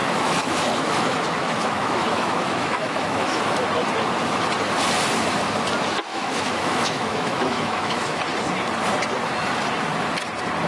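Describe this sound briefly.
Loud, steady crowd noise.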